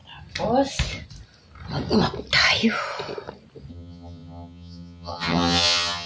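Indistinct, unintelligible voice in short phrases, with a brief rushing hiss near the end.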